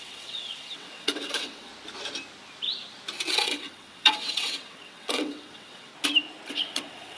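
A string of short, irregular scrapes and knocks from camp cooking utensils against cookware, with a few bird chirps in the background.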